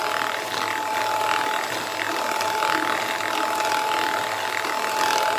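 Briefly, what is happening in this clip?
Electric hand mixer running steadily with a whining motor, its wire beaters churning and clicking as they whip ghee with milk in a plastic bowl.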